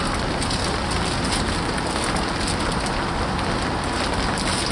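Steady rain falling, an even patter.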